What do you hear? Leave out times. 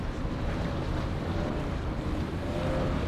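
Motorboat engine running with a slightly wavering pitch, over the wash of waves and wind buffeting the microphone.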